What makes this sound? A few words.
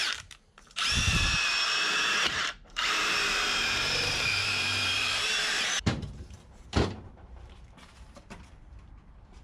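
drill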